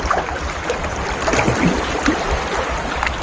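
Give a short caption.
Calm sea water lapping and gurgling among concrete tetrapods at the waterline: a steady wash broken by small irregular splashes.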